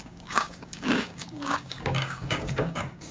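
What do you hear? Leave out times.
Close-up biting and chewing of crispy fried chicken wings.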